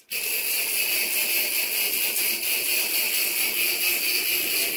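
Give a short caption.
A few faint clicks.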